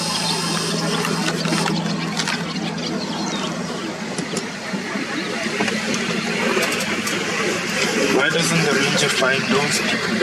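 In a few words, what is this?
vehicle engine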